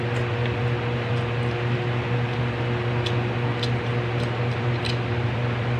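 A steady low mechanical hum with an even hiss, like a running fan, with scattered faint clicks and smacks of someone eating with their hand and chewing.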